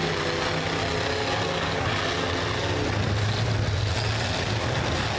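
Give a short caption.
Several demolition derby cars' engines running together in a steady, loud din, their pitch shifting now and then as they rev.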